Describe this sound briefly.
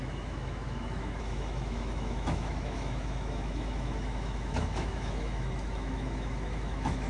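Concrete mixer truck running with a steady low rumble, a few sharp knocks from the machinery standing out.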